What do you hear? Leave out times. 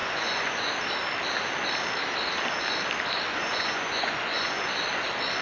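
Night insect chorus of crickets and other insects: steady high trills with rhythmic pulsed chirping, over a hiss in the first part.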